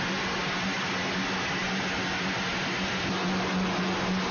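Puffed corn snack extrusion line running: loud, steady machinery noise with a constant low hum.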